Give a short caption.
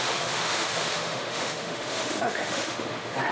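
Low steady room noise with faint, indistinct voices in the background.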